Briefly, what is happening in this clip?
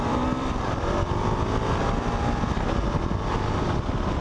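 Aprilia Tuono's engine pulling hard through a run of bends, its pitch rising and falling again and again as the rider accelerates, backs off and changes gear, over loud wind rush.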